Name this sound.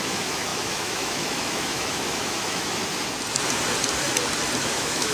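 river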